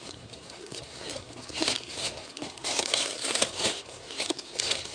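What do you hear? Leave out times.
Dry leaf litter and cloth rustling and crinkling as they are handled, in irregular bursts with small crackles.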